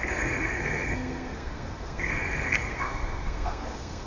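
Ghost box (spirit box) radio sweeping the bands, giving two bursts of hiss about a second long each, with faint broken radio sound between them.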